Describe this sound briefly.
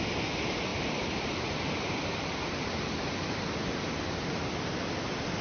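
Water rushing steadily over the Lechfall, a stepped weir on the Lech river: a constant, even roar of falling water.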